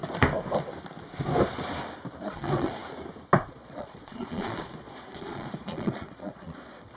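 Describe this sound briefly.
Tamworth sow grunting and snuffling as she roots her snout through straw bedding, with the straw rustling, in short, irregular bouts.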